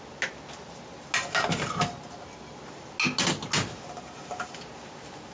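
A spatula scraping and knocking against a frying pan and a ceramic plate while prawns and sauce are served out: a few light taps, then two short bursts of clatter, about a second in and again about three seconds in.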